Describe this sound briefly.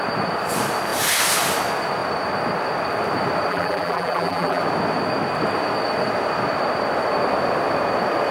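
Freight train rolling through a rail yard, with a steady noise and a thin, high squeal held throughout.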